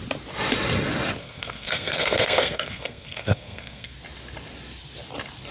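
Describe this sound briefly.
Close-miked eating and handling sounds: chewing and mouth sounds.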